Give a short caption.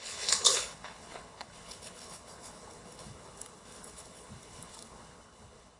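Kitchen handling noises as fried garlic is sprinkled onto a bowl of porridge.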